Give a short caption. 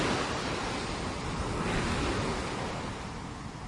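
Ocean surf: waves breaking and washing up a sandy beach.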